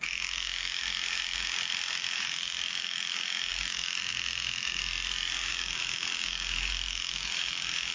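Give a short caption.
Electric dog grooming clippers running steadily with a high-pitched buzz as they shave through a cocker spaniel's badly matted coat.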